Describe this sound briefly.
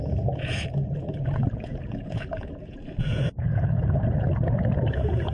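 Scuba diver breathing through a regulator underwater.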